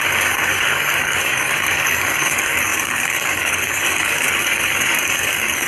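Varai (barnyard millet) dosa batter sizzling in hot oil on an iron tava while a ladle spreads it round: a steady frying hiss that eases slightly over the few seconds.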